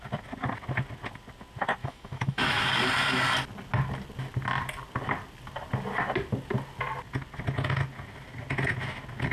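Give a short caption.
Small clicks, scrapes and rustles of hand tools working on an old leather sheath: an awl and a knife picking out the old stitching and the thread being pulled free.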